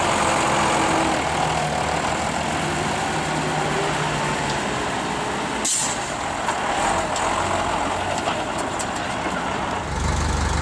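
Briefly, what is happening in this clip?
Diesel engines of Unimog off-road trucks running under load as they crawl through a muddy trial course.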